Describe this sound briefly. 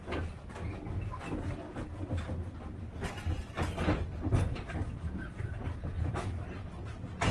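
Narrow-gauge field-railway train on the move: the wagons clatter and knock irregularly on the track over a steady low drone from the small locomotive's engine.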